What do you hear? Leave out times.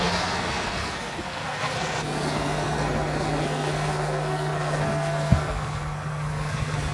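Fire engine driving past on a wet road.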